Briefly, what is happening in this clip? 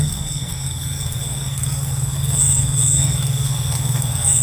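Crickets singing in a steady, faint high trill.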